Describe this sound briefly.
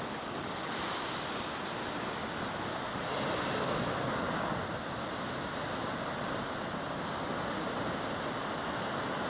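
Heavy ocean surf breaking over rocks: a continuous loud roar of churning white water.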